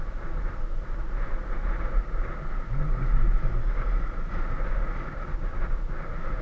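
Wind buffeting the microphone of a camera riding along on a bicycle: a steady low rumble that swells and dips.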